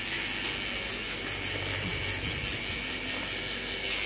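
Tattoo machine running with a steady hissing whir, which cuts off abruptly near the end.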